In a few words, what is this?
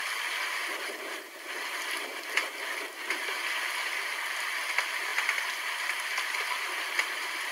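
rain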